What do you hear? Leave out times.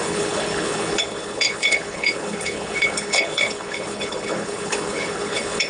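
Steel bolts clinking against each other and the cast-iron head of a Farmall touch control unit as they are picked up and threaded in by hand. The clinks come in several short bursts of sharp clicks, over a steady background hum.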